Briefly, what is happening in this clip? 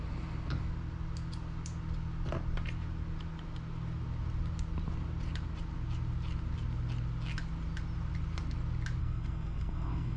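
Scattered small clicks and ticks of a hex driver and hard plastic RC buggy suspension arms being handled on a workbench, as droop screws are driven into the arms, with a few louder knocks of parts set down. A steady low hum runs underneath.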